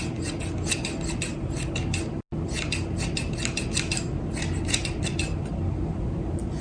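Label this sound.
scissors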